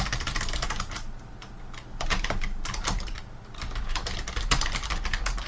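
Typing on a computer keyboard: quick runs of keystrokes with a short lull about one and a half seconds in.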